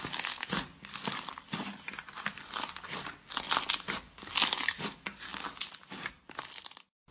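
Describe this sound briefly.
Slime squeezed and pressed by hand, crackling and popping in dense clusters as air pockets burst.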